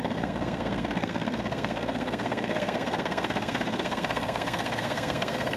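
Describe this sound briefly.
Mi-17 helicopter's rotor and turbines running loud and steady with a fast, even blade beat as it comes in low to land.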